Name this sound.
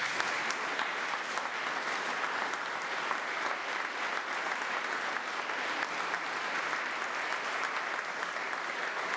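applause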